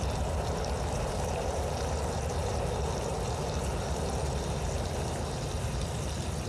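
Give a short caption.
Bacon sizzling in a non-stick frying pan over a gas-canister camping stove: a steady hiss.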